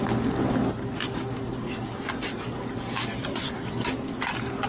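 AA batteries and the plastic battery holder of a LEGO Mindstorms EV3 brick being handled as the batteries are loaded: scattered light clicks and taps at irregular intervals.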